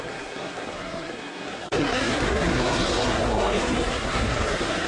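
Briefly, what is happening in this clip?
Fast-flowing mountain stream rushing steadily, running high after snowmelt.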